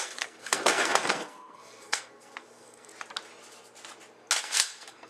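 Handling noise as a Surefire 100-round quad-stack magazine is fitted into an AR-15 pistol's magazine well: a rustle and scrape lasting about a second, a few light clicks, and a sharper, louder clack shortly before the end as the magazine goes into the well.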